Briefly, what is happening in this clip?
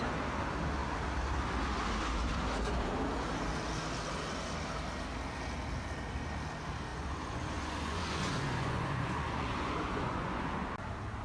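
Street traffic.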